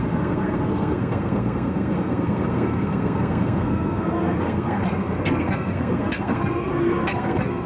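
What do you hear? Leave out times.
Metra commuter train running at speed, heard from inside its cab car: a steady rumble of wheels on rail with frequent sharp clicks as the wheels cross rail joints and switches.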